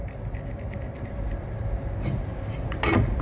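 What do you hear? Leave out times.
Pencil scratching along a square as a marking line is squared down the timber again.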